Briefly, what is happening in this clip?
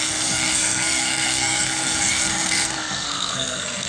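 Electric angle grinder spinning up and grinding surface rust off a BMW Z3's steel sill: a steady high whine with a harsh rasp of disc on metal.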